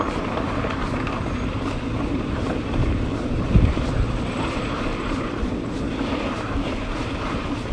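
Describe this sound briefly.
Mountain bike ridden along a dirt trail.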